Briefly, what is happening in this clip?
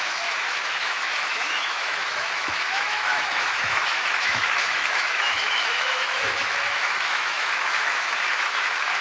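Audience applauding steadily.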